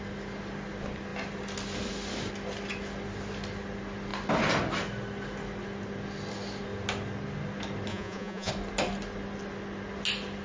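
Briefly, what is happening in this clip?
Metal clanks and knocks from handling an opened HP Z800 workstation's steel case and parts.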